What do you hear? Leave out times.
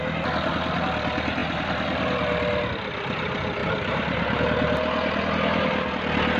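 Massey Ferguson 375 tractor's diesel engine running steadily as it pulls a spring-tine cultivator and concrete plank leveller through tilled soil, with a wavering higher whine over the engine drone.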